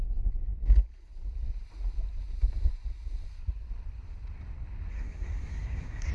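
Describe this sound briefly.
Wind buffeting an action camera's microphone, with the hiss and splash of a kiteboard skimming over water.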